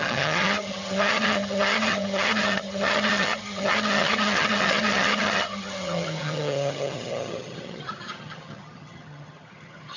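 Mazda2's four-cylinder engine revved through a Ganador aftermarket stainless muffler. The revs climb in about a second, are held high with a slight wobble for about five seconds, then fall slowly back over about two seconds and settle to a low steady running note.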